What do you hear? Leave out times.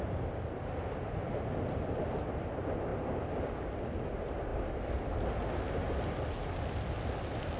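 Steady low rumbling noise of an erupting volcano and its lava flow, with no distinct bangs or tones.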